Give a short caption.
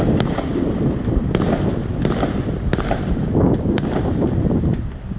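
Distant New Year's fireworks going off: many sharp bangs and cracks at irregular intervals over a constant low rumble.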